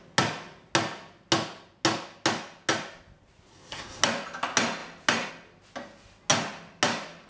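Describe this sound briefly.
Hand hammer striking red-hot steel rebar that is bent over a steel block held in a bench vise.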